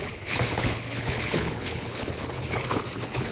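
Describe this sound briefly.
Plastic carrier bags rustling and crinkling as shopping is packed, with repeated knocks of boxes set down on a stainless steel counter.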